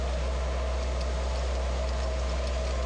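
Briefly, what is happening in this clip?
Shay geared steam locomotive under way, steam hissing from around its vertical cylinders and running gear in a loud, steady hiss over a low rumble.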